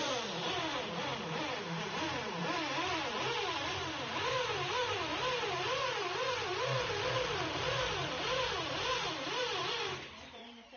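Corded electric drill boring into a wall, running continuously for about ten seconds with its motor pitch wavering up and down under load, then stopping abruptly.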